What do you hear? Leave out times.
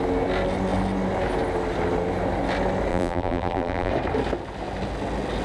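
Loaded Volvo FH16 log truck rolling down a gravel mountain track, a loud, steady rumble and rattle of the rig. A wavering squeal rises over it a few times.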